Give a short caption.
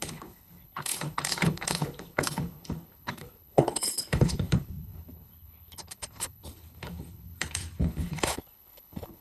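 Metal router parts being handled on a wooden workbench: a template guide bush and base rings clicking and clattering against the plunge router's base in a string of short knocks and clinks.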